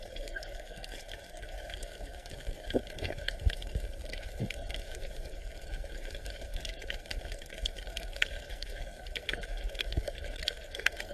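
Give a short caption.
Underwater ambience picked up by a submerged camera: a steady hiss with scattered sharp clicks and crackles.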